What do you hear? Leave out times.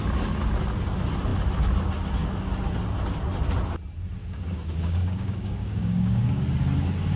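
Ford motorhome's V8 engine running inside the cab.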